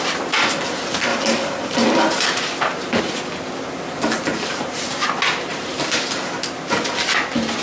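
A sheet of coloured paper being folded by hand into a tight accordion: a string of short, irregular crinkles and soft taps as each fold is creased down against the table.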